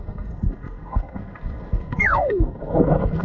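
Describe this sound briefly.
Underwater sound picked up by an action camera below the surface.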